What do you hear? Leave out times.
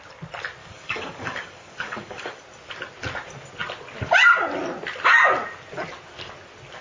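Siberian husky puppies yipping and yelping at each other as they play-fight: many short, high cries.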